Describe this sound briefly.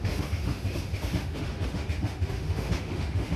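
Goods train hauled by twin WAG9 electric locomotives approaching and passing close by.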